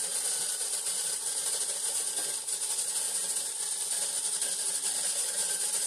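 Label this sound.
coffee grinder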